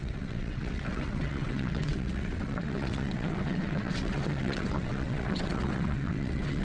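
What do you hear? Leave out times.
A hardtail mountain bike riding a rough forest trail: tyres rumbling over dirt and roots, the bike rattling with many small knocks, under steady wind buffeting on the microphone.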